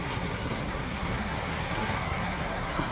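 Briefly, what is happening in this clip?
Nissan Patrol Y61's 2.8-litre turbo-diesel engine running steadily as the vehicle drives along, a continuous low drone.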